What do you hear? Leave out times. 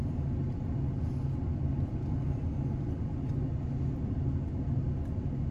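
Steady low rumble of an idling car engine.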